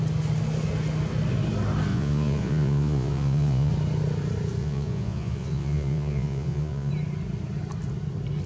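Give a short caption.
A steady, constant engine hum, like a motor vehicle idling close by, with a few short high falling chirps over it.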